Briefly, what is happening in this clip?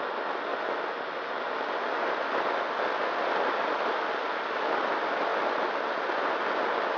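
Steady rushing of airflow over the onboard camera microphone of a Nano Talon, a small electric FPV plane, with the faint steady hum of its motor and propeller underneath.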